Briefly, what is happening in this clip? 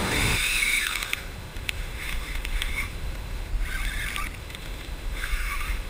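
Water sloshing and splashing at the side of a kayak in short irregular bursts while a hooked striped bass is fought.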